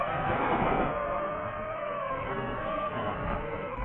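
Drone's motors and propellers whining steadily in flight, a few pitches wavering slightly, with a rush of noise about half a second to a second in.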